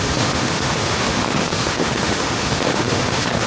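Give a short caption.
Heavy rain falling steadily.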